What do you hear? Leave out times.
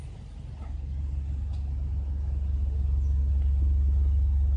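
Low engine rumble of cars and trucks idling in a stop-and-go border-crossing queue.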